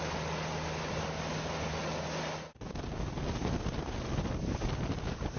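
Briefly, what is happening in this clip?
Outboard motor running steadily as a boat moves under way, with wind buffeting the microphone and water rushing past the hull.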